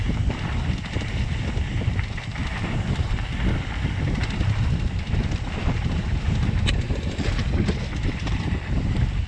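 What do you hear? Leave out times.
Wind buffeting the microphone of a camera riding on a mountain bike, mixed with the rumble of tyres rolling over a dirt trail, with an occasional knock from the bike.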